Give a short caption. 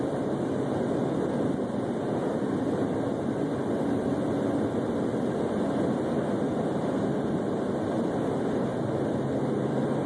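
A car cruising steadily at highway speed, with an unbroken rush of tyre and road noise and a low engine hum underneath.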